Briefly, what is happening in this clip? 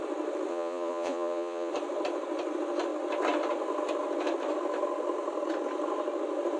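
JCB 3DX backhoe loader's diesel engine running steadily under load while the backhoe digs.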